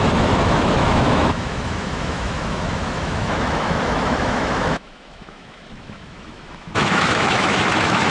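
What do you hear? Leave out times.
Rushing water of a rocky mountain stream and its cascades, a steady hiss that jumps louder or quieter at each cut between short clips.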